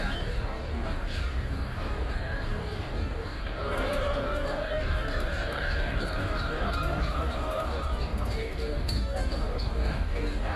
cologne, stadtgarten, biergarten - koeln, stadtgarten, biergarten, public viewing
stadtgarten biergarten, nachmittags - public viewing zur em 2008
projekt klang raum garten - soundmap stadtgarten
rsetaurantbetrieb, biergarten